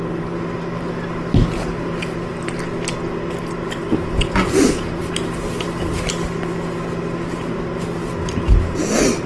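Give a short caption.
Close-miked chewing of undercooked fettuccine Alfredo noodles, with small clicks of a fork against a bowl.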